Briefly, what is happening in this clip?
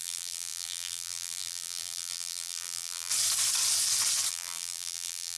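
Pieces of tilapia frying in hot mustard oil in a kadai, a steady sizzle with scattered sharp crackles and spits of oil.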